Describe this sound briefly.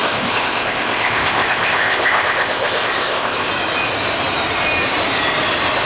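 Double-stack intermodal freight cars rolling past at speed: a steady noise of steel wheels on rail, with clicks from the wheels and light, high wheel squeal coming and going.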